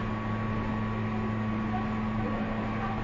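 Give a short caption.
Steady hum of kitchen machinery.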